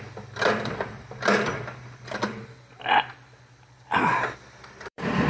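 Recoil pull cord on a small engine yanked about five times, roughly once a second, each pull turning the engine over with a short puffing spit as oil that had flooded the cylinder is pushed out. Near the end the sound breaks off and a steady, louder noise starts.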